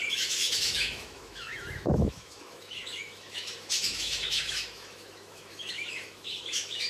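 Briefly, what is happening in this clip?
Budgerigars chirping and chattering in short, high-pitched calls that come again and again.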